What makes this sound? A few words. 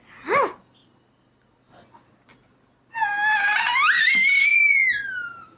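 child crying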